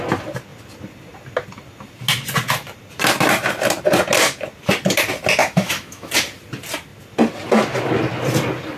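Plastic food tub being handled: a quick run of clicks and knocks as it is worked with both hands and its lid pressed on, then one sharp knock near the end.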